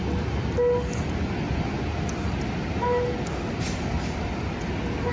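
Steady low rumble of an Amtrak passenger train standing at the platform with its diesel running, with three short beeps about two seconds apart.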